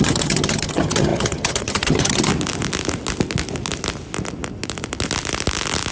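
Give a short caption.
Ground fountain firework spraying sparks.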